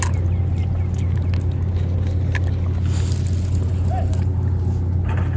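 Steady low motor hum, with scattered light clicks and a short rush of hiss about three seconds in.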